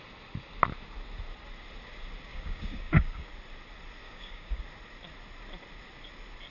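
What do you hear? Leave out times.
River rapids rushing steadily over rocks, with a few sharp knocks.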